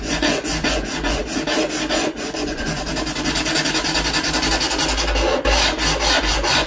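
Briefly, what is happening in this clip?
Black paint marker scribbling on paper: rapid back-and-forth strokes of the nib rubbing and scratching as an area is filled in solid.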